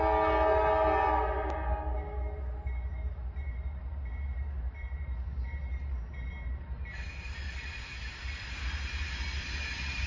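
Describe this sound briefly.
Rail inspection train approaching.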